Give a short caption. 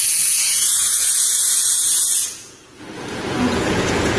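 Pressure cooker venting steam through its valve.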